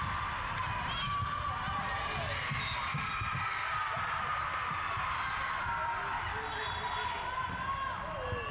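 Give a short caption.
Volleyball play on a hardwood court in a large, echoing sports hall: balls being hit and bouncing, and sneakers squeaking on the floor, over a constant hubbub of voices.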